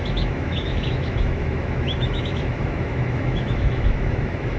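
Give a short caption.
Baby chicks peeping in short, quick runs of high peeps, several times over, as they settle under a brooding hen, over a steady low hum.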